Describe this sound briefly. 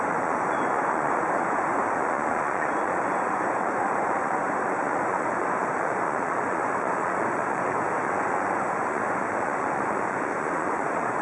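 Steady outdoor rushing ambience with no distinct events, the even noise of distant traffic, wind and water blending together, with a faint high steady whine above it.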